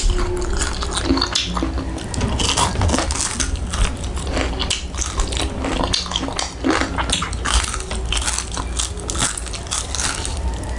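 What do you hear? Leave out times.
A person biting and chewing crispy fried pork tail, with many short crunches throughout.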